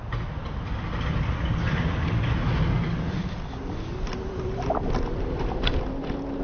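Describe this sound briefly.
Wind and rolling noise from a moving scooter ride, a steady low rumble on the microphone.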